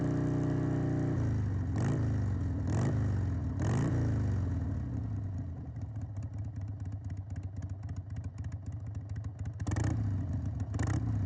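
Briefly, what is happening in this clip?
2002 Harley-Davidson Sportster XLH883's rigid-mounted, carbureted, air-cooled OHV V-twin running on its dry exhaust note, blipped by hand at the throttle.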